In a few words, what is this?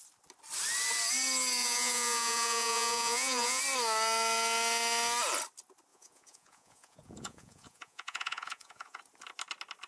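power tools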